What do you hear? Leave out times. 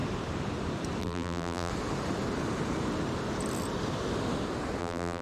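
Ocean surf breaking and washing over a stony beach: a steady rushing noise.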